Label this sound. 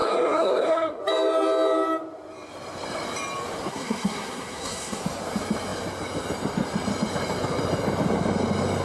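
train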